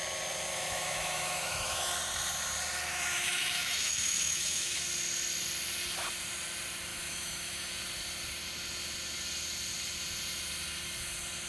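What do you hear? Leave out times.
Scale radio-controlled MD500D model helicopter in flight: a steady whine from its motor and spinning rotors.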